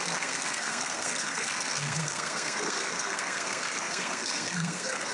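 Crowd applauding steadily, many people clapping at once.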